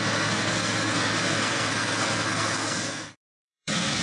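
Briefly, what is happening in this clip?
Boeing 777-300ER's GE90 turbofan engines running as the airliner rolls slowly, a steady jet rush over a low hum.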